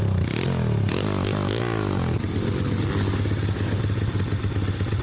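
MRF 140 TTR pit bike's engine revving up and down several times as the bike pulls away, then holding a steady note from about halfway through.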